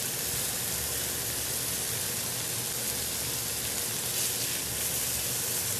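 Chicken breasts sizzling steadily in a hot frying pan, the searing hiss raised by lime juice just poured in.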